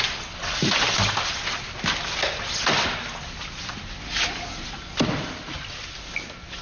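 A series of irregular sharp knocks and clicks, like objects being handled and set down in a small room, over a faint rustle. The loudest knock comes about five seconds in.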